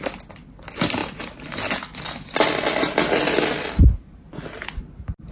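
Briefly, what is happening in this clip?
Clear plastic parts bags crinkling and being torn open, with a few knocks of plastic LEGO Technic beams and pieces dropping on a wooden floor.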